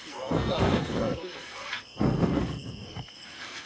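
Loud voices over a steady high chirring of night insects, likely crickets, running under the talk throughout.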